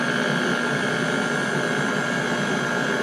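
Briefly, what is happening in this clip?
Electric mixer running steadily at a constant speed, beating thick pound-cake batter, with a steady high whine over its motor noise.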